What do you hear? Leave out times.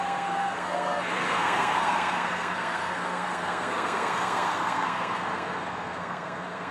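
1992 Pierce Lance fire engine's diesel engine idling steadily, its note changing as the truck moves off.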